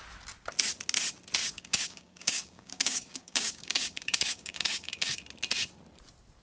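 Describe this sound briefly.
Cordless power tool backing out the 10 mm oil-pan bolts on an engine. A longer burst comes first.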